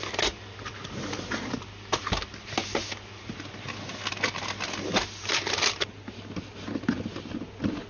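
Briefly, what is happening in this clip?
Hard plastic cassette cases clattering: irregular sharp clicks and clacks as they are handled and knocked about.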